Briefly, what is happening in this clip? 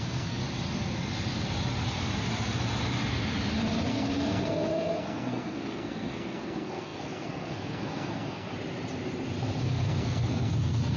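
Road traffic: a line of cars passing at low speed, engines and tyres running steadily.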